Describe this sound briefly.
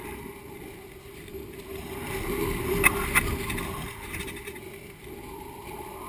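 Wind rumbling and buffeting on the microphone of a GoPro camera swinging beneath a kite as it climbs, with a steady low hum beneath.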